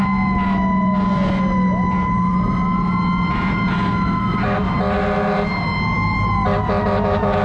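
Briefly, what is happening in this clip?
Several fire-truck sirens wail together.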